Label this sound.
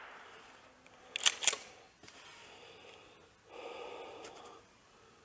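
rifle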